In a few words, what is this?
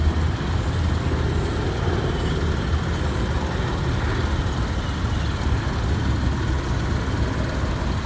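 car engine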